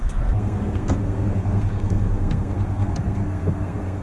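A boat motor running with a steady low hum that sets in about half a second in, with a few light clicks over it.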